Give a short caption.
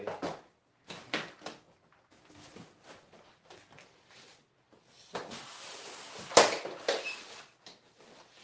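Cardboard guitar boxes being handled and unpacked: irregular scraping, rustling and knocking of cardboard as the inner box is pulled out of the outer shipping box.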